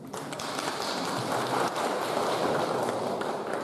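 Audience applauding, starting about a third of a second in and going on steadily.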